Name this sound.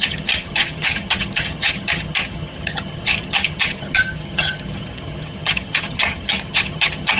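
mortar and pestle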